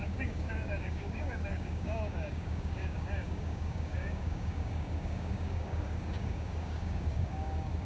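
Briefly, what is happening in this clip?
Steady low rumble of idling emergency-vehicle engines at an accident scene, with people talking at a distance.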